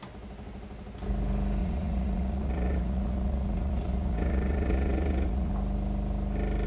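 Elna electric sewing machine running: a fast, light mechanical rattle that swells about a second in into a steady low motor hum with rapid stitching chatter, while a higher whine comes and goes several times.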